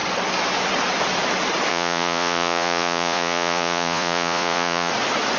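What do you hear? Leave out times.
Small woodland creek running over rocks, a steady rushing of water.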